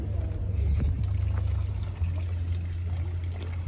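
Sewage water trickling in a small open ditch, under a steady low rumble.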